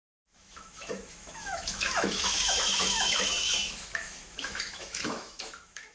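Water running and splashing in a bath, with several short, high, falling whines from French Bulldog puppies being bathed. It starts about half a second in and fades out near the end.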